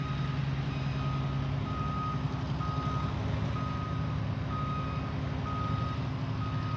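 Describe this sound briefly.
The EMD 12-567 V12 diesel of a GMD1 locomotive runs with a steady low drone as it pulls a pipe train. Over it, a level-crossing warning bell beeps over and over.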